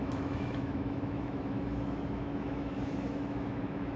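Steady background noise with a constant low-pitched hum, and one faint click shortly after the start.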